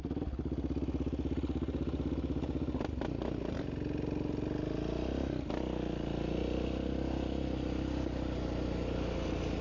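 Yamaha Raptor 700R sport quad's single-cylinder four-stroke engine running under throttle while riding, its note shifting about three and a half to five and a half seconds in and then holding steadier.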